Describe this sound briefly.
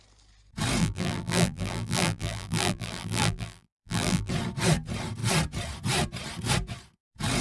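Axe blows chopping into a large tree trunk.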